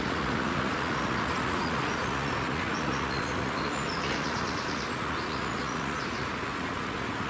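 Steady low rumble of a diesel freight locomotive running, with small birds chirping briefly in the middle.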